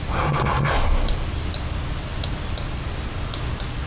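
Computer mouse clicking: about six single, separate clicks spread over a few seconds.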